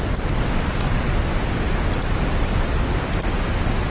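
Three light computer mouse clicks, spread over a few seconds, against faint steady hiss.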